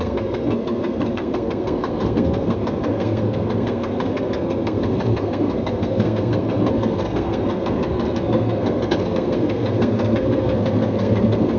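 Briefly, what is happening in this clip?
Electric commuter train running along the line, heard from inside the driver's cab: a steady rumble with a low hum.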